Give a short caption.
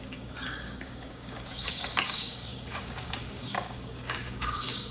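Short, high-pitched squeaky cries from a young animal, several in quick clusters, with a few sharp ticks in between.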